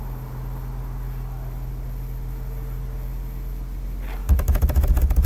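Steady low electrical hum, then near the end about a second of rapid clattering computer keyboard clicks, the loudest sound.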